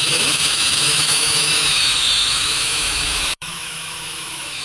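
Small toy quadcopter's electric motors and propellers running with a high whirring buzz that grows fainter over the first three and a half seconds. The sound breaks off abruptly, then a fainter hiss continues.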